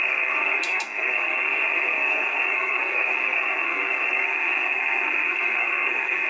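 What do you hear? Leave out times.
Steady single-sideband receiver hiss from an Icom IC-9700 tuned to the CAS-4B satellite's linear transponder downlink, a flat band of static with faint steady tones in it and no clear voices, while the receive frequency is being tuned.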